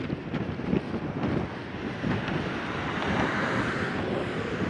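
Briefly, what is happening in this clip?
Wind buffeting the microphone.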